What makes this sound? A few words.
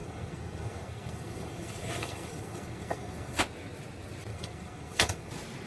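knock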